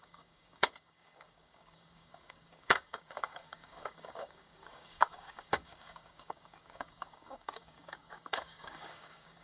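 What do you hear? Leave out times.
Handling noise close to the microphone: scattered sharp knocks and taps with light rustling.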